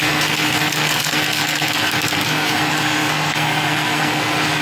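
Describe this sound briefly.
Cabbage and noodles frying in a hot pan, a dense crackling sizzle throughout, over a steady low hum.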